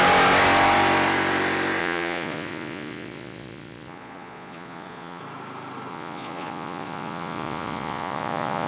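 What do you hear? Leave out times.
Polaris ACE 325's single-cylinder four-stroke engine running as the machine is driven along a dirt trail, its note rising and falling with the throttle.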